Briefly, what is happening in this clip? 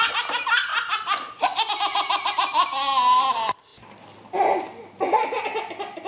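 A baby laughing hysterically in long runs of rapid belly laughs, the pitch rising and falling.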